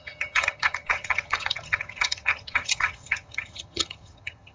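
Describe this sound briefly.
A single strike on a memorial bell, tolled for the deceased firefighter just named.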